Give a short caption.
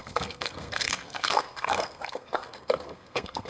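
Doberman eating raw meat and fruit off a plate right by the microphone: a continuous run of irregular wet chewing, licking and smacking.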